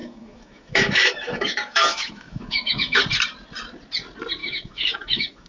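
Dry clay powder poured and scraped out of a plastic tub onto a steel plate, in short bursts of rustling and pattering against the metal, with a few sharp knocks and scrapes.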